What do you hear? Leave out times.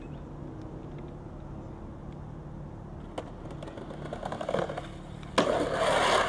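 Skateboard riding down a steep concrete hubba ledge: a click and wheels rolling.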